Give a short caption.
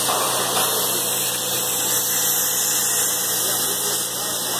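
Syringe assembly machine running steadily: a continuous mechanical hum with a strong high hiss and a faint steady tone.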